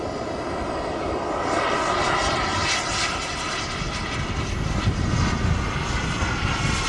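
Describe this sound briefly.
Radio-controlled model airplane's engine in flight.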